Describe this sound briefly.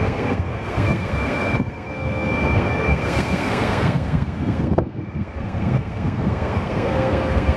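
200 series Shinkansen standing at the platform with its equipment running: a steady rushing drone with a thin high whine on top.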